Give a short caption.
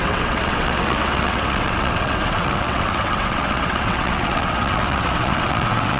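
Diesel engine of a Gradall G3WD wheeled excavator running steadily.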